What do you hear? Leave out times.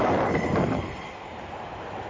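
Electric skateboard's Boundmotor hub motors whining.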